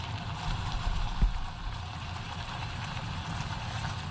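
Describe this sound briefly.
Kimchi fried rice frying in a pan over a gas burner: a steady sizzle over the burner's rush.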